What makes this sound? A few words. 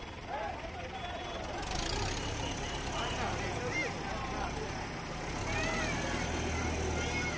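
vehicle engine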